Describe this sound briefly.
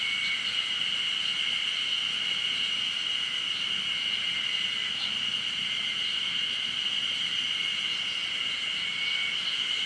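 A steady insect chorus: a continuous high-pitched trill that does not let up, with a fainter, lower call swelling now and then.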